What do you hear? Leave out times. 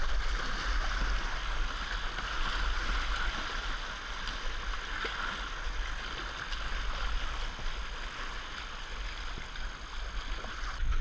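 River in spate rushing around a kayak, with paddle strokes in the water.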